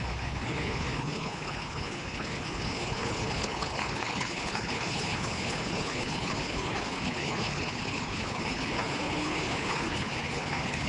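JCB 3DX backhoe loader's diesel engine running steadily as the machine manoeuvres and works its front loader bucket.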